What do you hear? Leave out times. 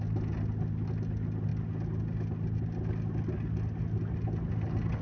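Car being driven, heard from inside the cabin: a steady low engine and road drone that holds level throughout.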